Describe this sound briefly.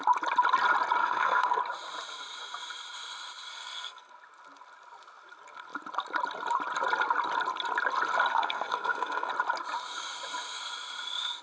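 Scuba diver breathing through a regulator underwater.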